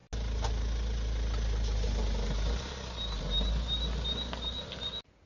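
An engine running with a deep low rumble that cuts in abruptly about half a second in and stops abruptly near the end, with a short row of high chirps or beeps over it in its last two seconds.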